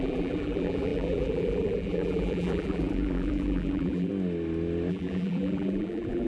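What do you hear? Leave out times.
MV Agusta F4 inline-four sport-bike engine, heard from the rider's seat while riding. Its pitch rises and falls again and again as the throttle is opened and eased off through slow traffic.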